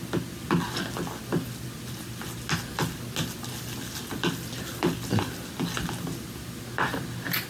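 A fork clicking and scraping against a plastic container while stirring and twirling noodles in sauce: scattered light clicks, irregularly spaced, the sharpest about six and a half seconds in.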